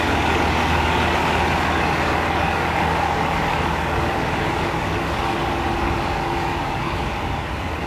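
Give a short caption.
SU42 diesel shunting locomotive's engine running steadily under load as it moves a rake of passenger coaches at low speed.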